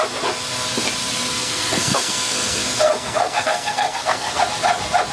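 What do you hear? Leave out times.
Compressed-air spray gun with a gravity-feed cup hissing steadily as it sprays a coating onto bare wood.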